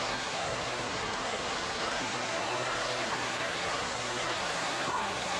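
Ocean surf washing onto a beach, a steady even rush of noise.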